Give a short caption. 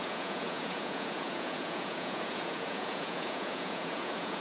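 Steady rain falling, an even hiss with scattered sharp drip clicks, a few of them louder.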